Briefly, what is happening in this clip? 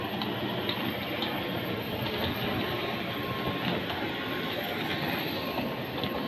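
Small wheels of a child's hard-shell rolling suitcase rattling steadily over tiled paving, with light clicks as they cross the tile joints.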